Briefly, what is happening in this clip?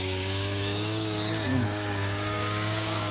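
Engine-powered brush cutter running steadily as it cuts a path through grass and weeds.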